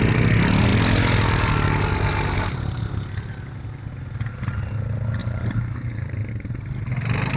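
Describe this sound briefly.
Quad bike (ATV) engines running and revving on sand slopes, rising and falling in pitch, with several louder stretches of noise.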